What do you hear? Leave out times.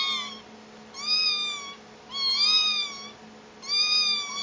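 Kittens meowing over and over.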